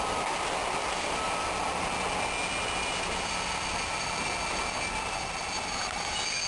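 Passenger coaches of an express train rolling past as it arrives at a station, with a few wheel knocks over rail joints in the first second or so. A thin, high squeal sets in a few seconds in as the train slows.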